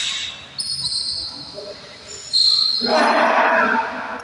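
Badminton doubles rally on an indoor court: a sharp hit at the start, then high squeaks of shoes on the court floor, and a louder second-long rush of noise about three seconds in.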